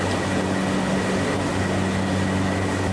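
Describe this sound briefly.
Steady mechanical drone of commercial kitchen equipment, with a constant low hum under an even rushing noise and a few faint clicks.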